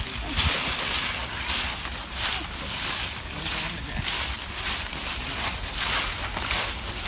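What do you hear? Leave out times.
Footsteps of several people walking through dry fallen leaves, a continuous run of short, crisp rustles.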